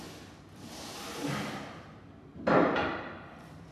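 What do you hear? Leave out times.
A set of reps on a gym machine.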